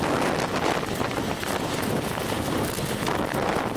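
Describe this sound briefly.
Steady wind rushing over the microphone of a camera moving along a road, with road noise underneath.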